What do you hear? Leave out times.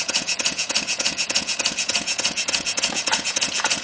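Clarkson model vertical steam engine running on compressed air at about 220 rpm. Its exhaust gives rapid, even, hissing beats.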